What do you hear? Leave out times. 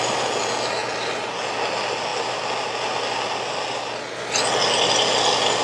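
Hand-held soldering torch flame hissing steadily as it heats a copper tube joint on a low-lead brass valve before soldering, with a few small shifts in level as the flame is moved.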